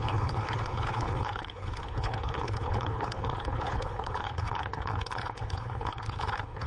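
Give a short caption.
Mountain bike ridden fast over a rocky, gravelly trail: tyres crunching over loose stones and the bike rattling with many small clicks and knocks, under a steady rush of wind and rolling noise.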